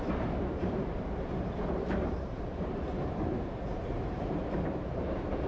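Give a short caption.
Moskva-2020 metro train heard from inside the carriage, running at speed through a tunnel: a steady, loud rumble of wheels and running gear, with occasional clicks as the wheels pass over the track.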